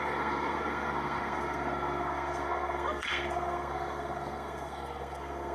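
A single sharp click or snap about three seconds in, over a faint steady background hum.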